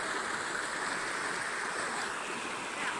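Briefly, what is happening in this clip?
A shallow mountain stream rushing and splashing over smooth rock slabs: a steady, even rush of water.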